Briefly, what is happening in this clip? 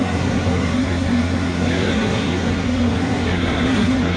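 A steady low hum with background hiss.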